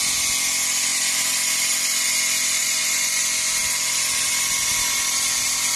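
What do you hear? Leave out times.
Pneumatic air agitator's air motor running, a steady whine with a hiss of exhaust air.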